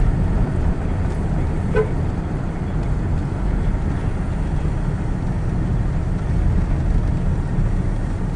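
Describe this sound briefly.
Steady low rumble of road noise inside a moving car, mixed with a freight train rolling over a grade crossing ahead.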